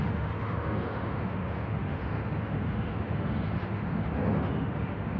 Basbellain, Luxemburg - Basbellain, evening atmosphere in the fields
Abendstimmung an einem milden Sommerabend. Vogelstimmen, entfernte Geräusche von Kühen und Schafen, Windbewegungen in den Büschen.
In der Ferne die Glocke der Kirche. Es ist 21:30 Uhr
Atmosphere during a mild summer evening. Bird voices, distant cow and sheep sounds, wind movements in the nearby bushes. In the distance the church bell. It is 9.30 p.m. A motorbike
is passing by.
Luxembourg, 4 August 2012